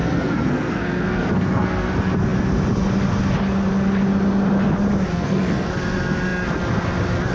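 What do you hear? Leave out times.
DMAX race kart's two-stroke engine running hard at full throttle, heard onboard with wind rushing over the microphone.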